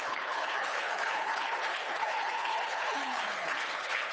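A church audience applauding after a puppet skit, with a few voices calling out over the clapping.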